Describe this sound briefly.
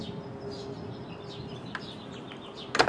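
Wooden plank door of an outdoor water-heater closet being opened.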